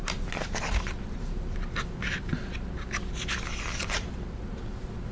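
Pages of an album's photo book being turned and handled: irregular short paper rustles and light ticks.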